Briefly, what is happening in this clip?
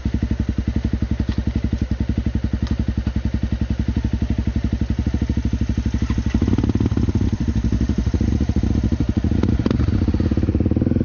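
Honda CRF250L single-cylinder four-stroke engine idling steadily.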